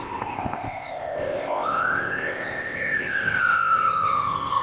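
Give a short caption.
Emergency-vehicle siren wailing in slow sweeps.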